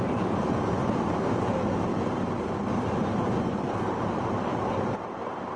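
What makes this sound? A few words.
airplane cabin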